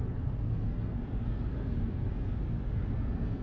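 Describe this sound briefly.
Steady low drone of a Suzuki Hustler kei car cruising at expressway speed, heard from inside the car: tyre and road rumble with an even engine hum, echoing off the walls of a long road tunnel.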